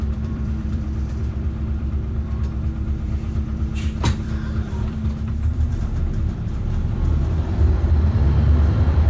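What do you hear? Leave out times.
City route bus heard from inside the cabin: the engine runs with a steady low rumble while the bus drives and slows in traffic.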